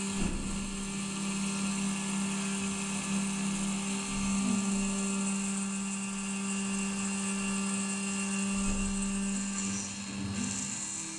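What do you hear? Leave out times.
Benchtop CNC milling machine cutting aluminium under coolant.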